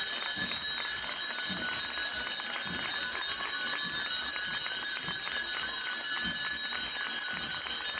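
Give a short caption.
Rain pattering steadily, a dense hiss of fine drops.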